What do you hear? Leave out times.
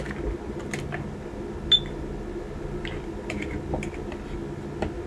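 Clothing being handled in a quiet room: faint scattered clicks and rustles.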